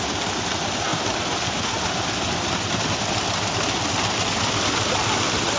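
Water pouring down a small waterfall over stones, a steady rushing that grows slightly louder toward the end.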